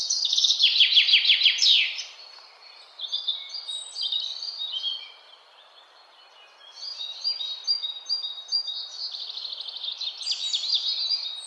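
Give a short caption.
Birdsong ambience: several birds chirping and trilling over a faint steady outdoor hiss.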